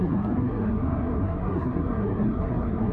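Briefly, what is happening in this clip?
Subaru BRZ's 2.0-litre flat-four engine and road noise, heard from inside the cabin while driving.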